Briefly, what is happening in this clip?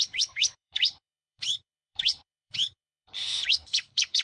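Common tailorbird calling.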